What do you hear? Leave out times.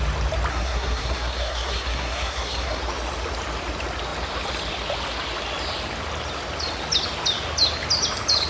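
Steady rush of flowing water.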